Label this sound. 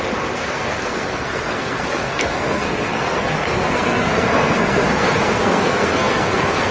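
ocean waves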